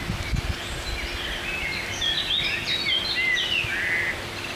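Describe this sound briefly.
Small birds singing in the trees, with many short chirps and trills.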